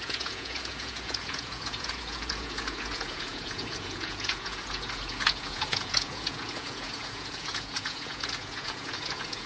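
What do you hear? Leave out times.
White homing pigeons pecking grain from a wooden trough feeder: a dense, irregular pattering of small clicks as beaks strike seeds and wood.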